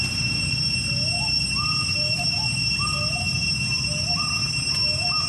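A short two-part rising call repeated about once a second over a steady high-pitched drone.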